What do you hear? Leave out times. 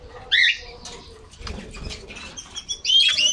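Pet budgies chirping in quick, repeated bursts, with a few dull thumps and wing flaps among the calls as birds move about and land.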